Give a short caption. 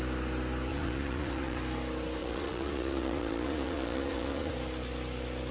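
Motorboat engine running steadily under way, with water rushing past the hull and wind on the microphone.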